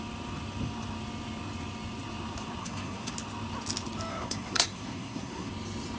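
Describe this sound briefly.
Steady low hum of room noise, with a few soft clicks and rustles from hands handling a cardboard hand, paper straws and yarn. A few faint short tones come and go.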